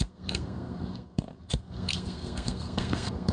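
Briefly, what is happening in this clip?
Scissors and a blade cutting through the rubber sole and foam edge of a Birkenstock sandal.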